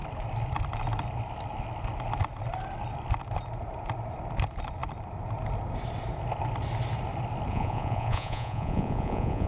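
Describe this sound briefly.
Steady wind buffeting and rolling rumble from a moving bicycle picked up by a bike-mounted action camera, with a few short hisses and scattered clicks and rattles.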